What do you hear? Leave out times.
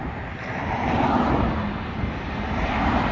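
Spirit Airlines Airbus A320-family jet on landing approach passing low overhead.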